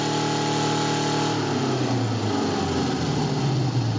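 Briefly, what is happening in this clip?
Detroit Diesel 8V71 two-stroke V8 diesel idling.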